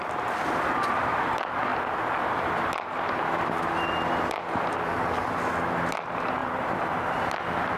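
Distant fireworks bangs, about seven sharp reports spaced roughly a second and a half apart, over a steady wash of background noise.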